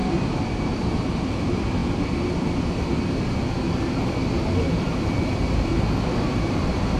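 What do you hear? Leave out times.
Steady low rumble of road traffic.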